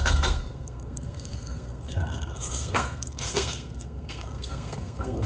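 Kitchen handling noises: a utensil clinking against a cooking pot as sauce goes in, then crinkling of plastic food packets on the counter.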